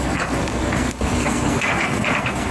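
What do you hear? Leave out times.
Hydraulic excavator running under load while its bucket chops and crushes an old oil palm trunk into chips: a dense, irregular stream of wood cracking and crunching over the steady engine.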